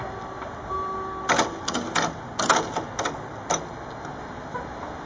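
Level-crossing barrier booms coming down onto their rests, with their hanging grilles rattling. About eight sharp clattering knocks come over roughly two seconds, starting about a second in.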